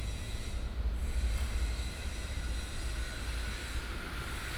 Qianjia Rd., East Dist., Hsinchu City - Factories and highways
Factories and highways sound, Traffic sound, Binaural recordings, Sony PCM D100+ Soundman OKM II
Hsinchu City, Taiwan, 12 September 2017